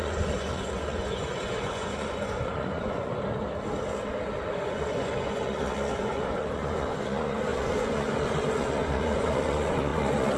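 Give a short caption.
Diesel train running and growing steadily louder.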